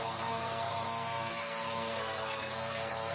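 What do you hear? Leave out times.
Powered lawn edger running steadily at high speed as its head cuts the grass along a concrete path edge, a constant whine with a hiss above it.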